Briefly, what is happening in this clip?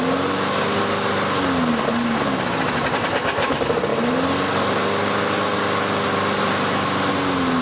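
Briggs & Stratton lawn mower engine running, its speed rising and falling over and over.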